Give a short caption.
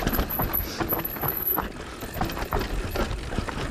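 Mountain bike ridden fast down a dirt trail: steady tyre and ride noise with many quick rattles and clatters from the bike over rough ground, and low wind rumble on the microphone.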